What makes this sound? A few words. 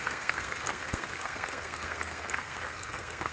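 audience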